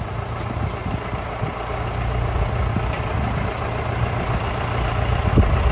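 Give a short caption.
Valtra tractor engine running steadily at a low idle-like hum, with a few sharp knocks.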